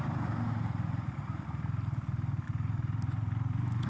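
KTM Duke 390's single-cylinder engine running under light throttle at low road speed, a steady rapid pulsing exhaust note.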